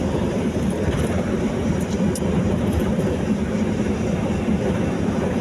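Steady low rumble of a vehicle travelling along a road: engine, tyre and wind noise heard from the moving vehicle.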